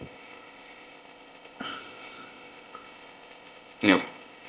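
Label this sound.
human voice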